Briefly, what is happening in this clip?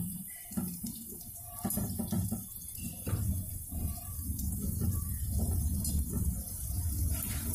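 Gulab jamun dough balls frying in hot oil in a kadhai kept at medium heat: a faint, irregular sizzle and bubbling, with a few soft ticks.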